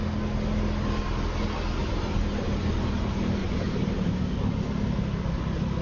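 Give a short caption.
Motor scooter engine running while riding, under steady wind rush on the microphone.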